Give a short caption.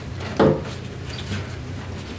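Three light knocks and clunks from handling the machine and camera over a faint hum.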